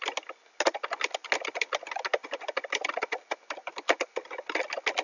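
Typing on a laptop keyboard: quick, uneven key clicks in a steady run, picked up close by the laptop's own microphone.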